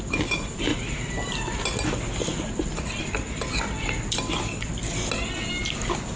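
Metal fork and spoon clinking and scraping against a ceramic plate in light, scattered taps, about one or two a second, with soft chewing sounds in between.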